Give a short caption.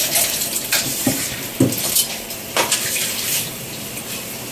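Oil sizzling in a frying pan on a gas stove, a faint steady hiss.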